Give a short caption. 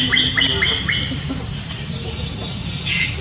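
Wild birds calling.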